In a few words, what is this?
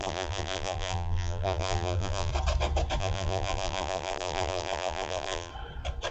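sanding stick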